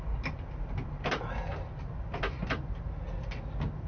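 Small hardware being fitted to a metal rear-view mirror bracket: a screw, lock washer and nut handled and turned with a screwdriver, giving a few scattered light metal clicks over a low steady hum.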